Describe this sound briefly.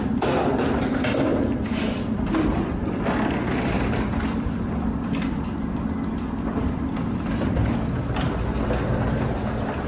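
Upright vacuum cleaner running with a steady low hum as it is pushed over a hard floor, broken by a scatter of sharp knocks and clacks.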